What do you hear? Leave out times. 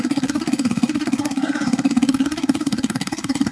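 Small gasoline engine of a homemade motorized wagon go-kart running at a rapid, pulsing idle.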